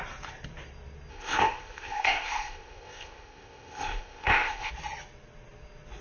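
Chef's knife cutting through a peeled pineapple and knocking on a wooden cutting board: a few sharp, irregularly spaced knocks, the loudest about four and a half seconds in.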